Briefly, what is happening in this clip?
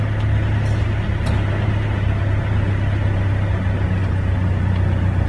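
A motor vehicle engine idling steadily, a low even hum with a few faint clicks over it.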